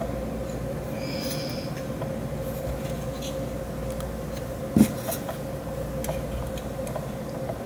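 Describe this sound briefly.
Light clicks and small scrapes of a tube condenser microphone's internal parts being handled.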